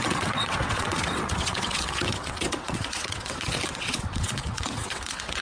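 Racing pigeons pecking grain from an open hand and the ground, a quick, irregular scatter of sharp taps.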